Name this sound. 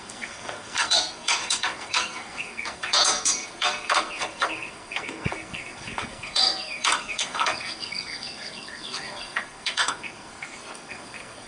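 hand tools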